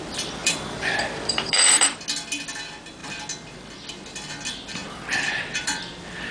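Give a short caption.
Steel spanners clicking and clinking against a bolt and nut as a homemade rivnut tool squeezes a rivnut into a steel swinging arm. There are scattered light clicks.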